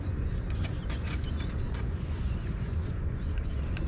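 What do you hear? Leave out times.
A steady low rumble, with scattered small clicks and knocks from a spinning rod, reel and line being handled in a plastic kayak.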